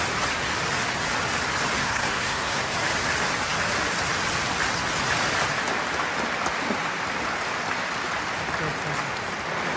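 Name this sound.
applause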